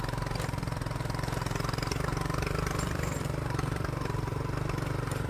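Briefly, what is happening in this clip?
Motorcycle engine running steadily at an even pace, heard close up from the pillion seat.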